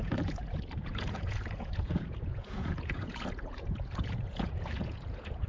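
Wind buffeting the microphone over water lapping and splashing against a kayak hull, with frequent small knocks and clicks as gear is handled in the boat.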